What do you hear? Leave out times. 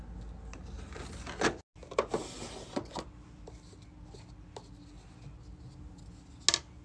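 Small clear plastic organizer drawers being slid open and shut, with metal key rings and hard keychain pieces clicking and clinking as they are picked out and set down on a desk. A faint steady hum runs underneath.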